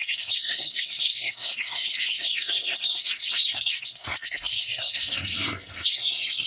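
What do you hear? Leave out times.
A flock of budgerigars chattering and warbling together, a dense continuous mix of fast chirps, squeaks and twitters.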